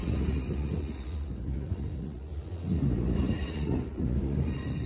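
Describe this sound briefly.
Amtrak Superliner bilevel passenger cars rolling past close by, their wheels rumbling and squealing on the rails.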